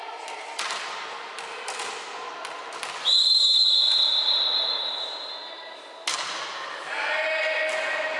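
Volleyball bounced several times on a gym floor, then a referee's whistle blows one long, steady, high note of about three seconds to signal the serve. A sharp hit follows as the ball is served, and players' voices rise near the end.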